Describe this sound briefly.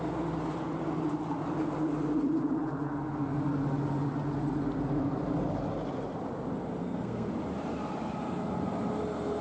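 Heavy diesel trucks and cars passing close by on a road.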